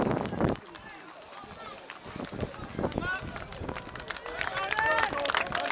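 Outdoor football crowd: a loud, dense rush of noise that cuts off abruptly about half a second in, then scattered voices and shouts that grow busier towards the end.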